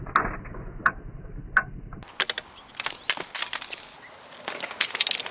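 Skateboard wheels rolling on concrete under a fishing-rod skateboard, a steady low rumble with three sharp clicks. About two seconds in the sound changes to a string of sharp clacks and rattles as the rod board's trucks and wheels hit the concrete.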